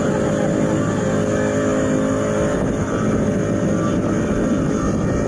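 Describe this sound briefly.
Glass-bottom tour boat's engine running steadily under way, with the wash of water churning in its wake.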